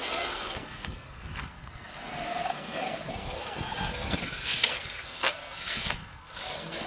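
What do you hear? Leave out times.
Traxxas UDR electric RC desert truck driving over rough ground: its brushless motor whines, rising and falling in pitch, over the noise of tyres on dirt.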